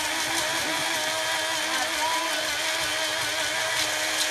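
Small personal blender running, its motor whining at a steady pitch as it crushes ice into shaved ice.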